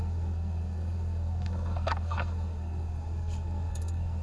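A few light metallic clicks of a socket and extension being fitted onto a newly installed engine coolant temperature sensor, over a steady low hum.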